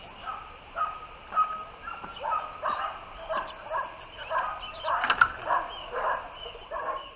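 A dog barking repeatedly, short barks at about two or three a second.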